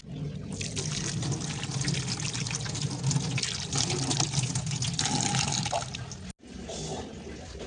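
Water from a kitchen tap running over hands and splashing into a stainless steel sink during hand washing. It starts about half a second in and cuts off suddenly about six and a half seconds in, leaving a fainter hiss.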